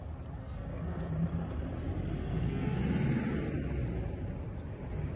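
Street traffic: a motor vehicle passing along the road, its engine and tyre noise swelling to a peak about two and a half seconds in and then fading.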